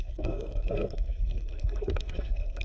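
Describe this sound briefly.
Water bubbling and gurgling with many small irregular pops, over a steady low rumble.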